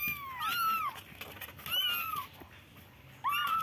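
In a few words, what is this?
kitten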